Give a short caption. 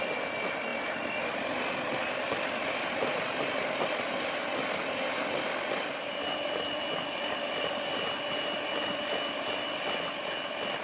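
Crushed Oreo biscuits tipped and scraped from a china bowl into a glass mixing bowl, with clinks and a sharp click.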